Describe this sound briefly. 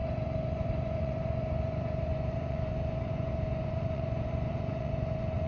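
An engine running steadily at an even speed, with a constant mid-pitched whine over its low pulsing.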